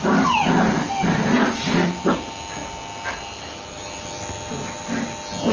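Lhasa Apso dogs whimpering in a few short whines that fall in pitch during the first two and a half seconds, then mostly quiet apart from one faint whine near the end, over a faint steady hum.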